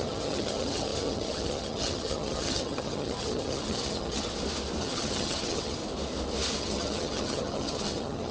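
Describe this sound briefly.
Tram running along street track, heard from inside the car: a steady rumble of wheels and drive with frequent clicks of the wheels over the rails.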